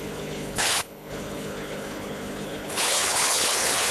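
Shop vacuum running with a steady hum while a compressed-air blow gun blasts air into the outboard's water jacket through a zinc port. There is a short blast of hiss about a second in, then a longer, louder blast from about three seconds in. This is flushing salt buildup out of the cooling passages.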